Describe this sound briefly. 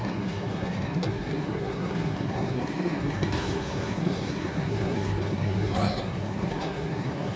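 Wave soldering machine running, a steady mechanical hum and rattle from its finger-chain conveyor and motors.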